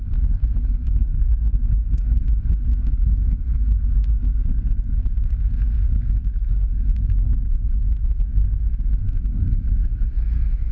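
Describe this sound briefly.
Jeep Patriot driving at a steady pace along a wet dirt road: a loud, steady low rumble of engine and tyre noise.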